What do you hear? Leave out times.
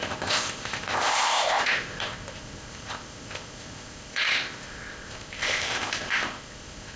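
Hand saddle-stitching leather: thread pulled through the stitching holes of a holster in several short scratchy pulls, with a few light clicks. A faint steady low hum sits underneath.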